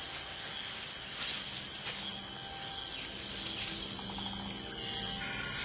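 Jungle ambience of insects chirping steadily, with a few faint low held tones beneath.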